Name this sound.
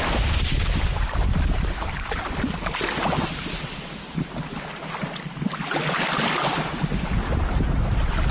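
sea waves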